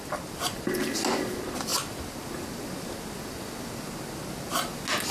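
Match Attax trading cards handled one after another: short card clicks and rustles as a card is slid off and the next is brought forward, a cluster about half a second in and another near the end.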